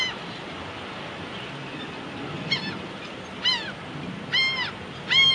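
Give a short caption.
Laughing gull calling.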